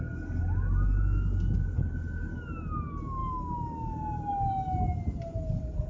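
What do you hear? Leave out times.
Road and engine noise inside a moving car.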